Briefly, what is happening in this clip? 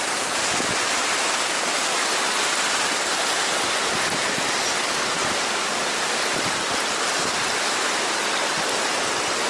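Fast river water rushing through a narrow rock-walled chute: a steady, even whitewater rush.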